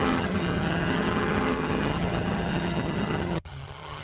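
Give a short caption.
Motorcycle engines revving up and shifting through gears as bikes accelerate past, the pitch climbing, dropping at each shift and climbing again.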